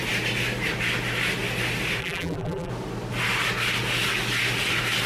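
A hand rubbing and spreading flour over a rolled-out sheet of semolina pasta dough on a countertop, a dry brushing sound in two spells with a short pause about halfway.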